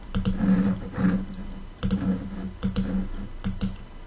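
Computer mouse clicks, four in all spread across the few seconds, most heard as a quick double tick of press and release, over a faint steady hum.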